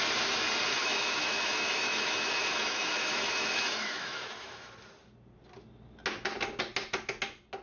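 Food processor motor running at speed with a steady high whine, grinding pork rinds into fine crumbs; it shuts off a little under four seconds in and winds down over about a second. Near the end comes a quick run of clicks and rattles.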